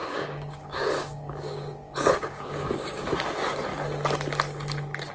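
Close-up chewing and biting of a burger, with its paper wrapper crinkling now and then. A low steady hum comes and goes behind it.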